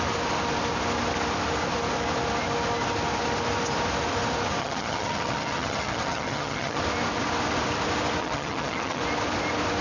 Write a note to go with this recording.
static hum of the pump distributing water for the fountains around the pond then moving a bit to catch the burst of artificial waterfall.